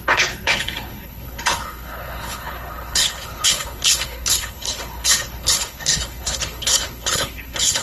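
Socket ratchet wrench clicking as nuts are run down onto the mounting bolts. A few scattered clicks at first, then a steady run of clicks, about three a second.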